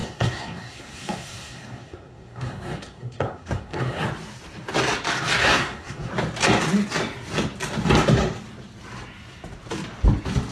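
Packing tape on a cardboard shipping box being slit with a small blade, then the cardboard flaps pulled open, rubbing and scraping in irregular strokes, loudest in the middle.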